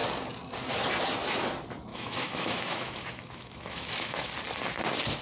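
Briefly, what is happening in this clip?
Plastic bubble wrap crinkling and rustling in irregular bursts as it is handled and pulled open, with a few sharp clicks from scissors cutting the packing tape.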